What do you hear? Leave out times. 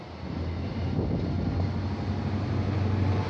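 Train noise at the platform: a GWR Intercity Express Train running past.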